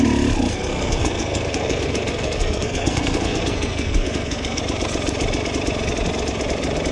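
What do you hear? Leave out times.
Enduro motorcycle engine revving up and down as the bike is picked slowly over ruts and rocks.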